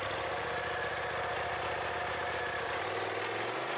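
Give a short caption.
Polaris RZR Turbo S side-by-side's turbocharged engine idling steadily.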